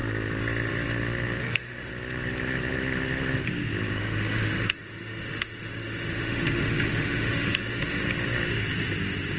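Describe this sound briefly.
Sport quad (ATV) engine idling.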